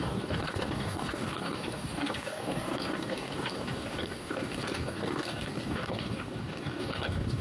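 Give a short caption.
Yamaha sport motorcycle ridden over a rough dirt track: the engine running under wind noise on the microphone, with frequent knocks and rattles as the bike jolts over stones and ruts.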